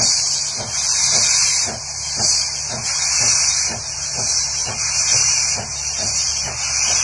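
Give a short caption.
Steam locomotive working a train.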